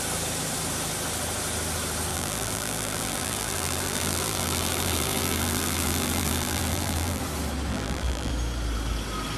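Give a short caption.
Class 156 Super Sprinter diesel multiple unit, six cars long, running past along the platform: the underfloor diesel engines hum and the wheels run on the rails.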